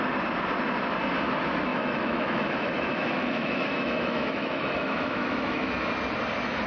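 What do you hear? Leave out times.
Boeing 747-400 freighter's four jet engines at takeoff power on the takeoff roll: a loud, steady jet roar.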